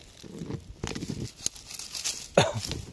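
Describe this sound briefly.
Dry grass and pine-needle litter crackling and tearing as a knife cuts at ground level and feet shift over it, with a few sharp snaps.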